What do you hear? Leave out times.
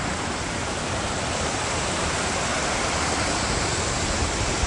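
Mountain river rushing and cascading over granite boulders.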